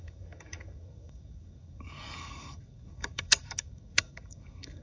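Metallic clicks and a short sliding rasp as the AEA Element Max .50 caliber air rifle's action is worked to load and cock it, ending in a few sharp clicks a little past halfway.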